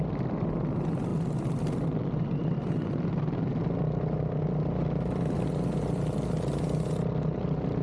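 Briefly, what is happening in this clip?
Minibike engine running steadily while riding, a continuous mechanical drone with a fairly even pitch.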